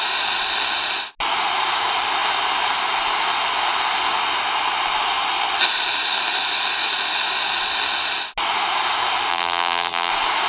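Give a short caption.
Steady hiss like static or white noise, with faint higher tones coming and going.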